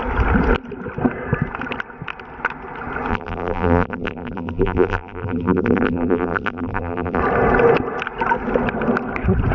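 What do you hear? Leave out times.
Muffled underwater noise heard through a submerged waterproof camera: water rushing and gurgling around it, with frequent knocks and clicks.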